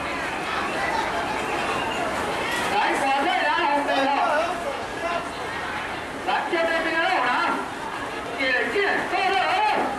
Merchants selling vegetables sound, Sony ECM-MS907, Sony Hi-MD MZ-RH1